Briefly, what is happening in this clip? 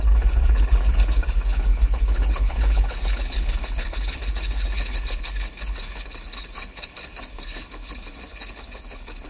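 Hyundai Robex 220LC-9A excavator's diesel engine running with a deep rumble as the machine moves away.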